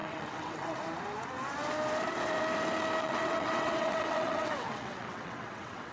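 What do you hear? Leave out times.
Proboat Shockwave 26 RC speedboat with a 3300kv brushless motor, whining at speed in three separate runs, with the hull hissing over the water.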